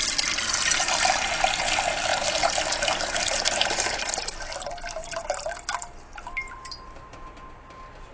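Kitchen sink faucet running a stream of water into a saucepan, shut off about four and a half seconds in, then a few drips from the spout.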